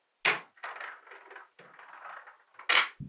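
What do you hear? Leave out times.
Small magnetic balls clicking and snapping together as they are set into place: sharp clicks, single and in quick runs.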